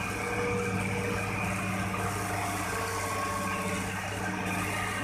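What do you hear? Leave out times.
Hitachi hydraulic excavator's diesel engine running steadily as the machine works its arm and bucket in peat, with a faint high whine over the engine note.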